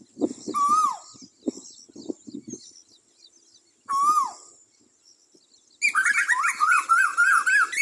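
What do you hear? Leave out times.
Asian koel calling.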